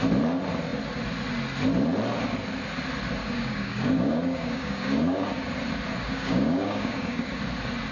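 Porsche 911 Carrera 4S's 3.6-litre flat-six with a B+B stainless exhaust, idling and blipped about five times, each rev rising and then dropping back to idle.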